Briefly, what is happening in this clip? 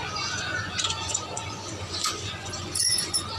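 A metal spoon scooping mango flesh and clicking against a glass bowl.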